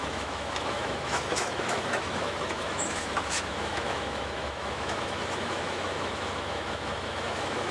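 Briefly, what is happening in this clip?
A fishing boat's engine running steadily under a constant rush of wind and water.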